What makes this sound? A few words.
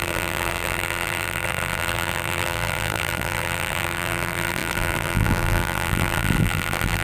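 ultralight aircraft engine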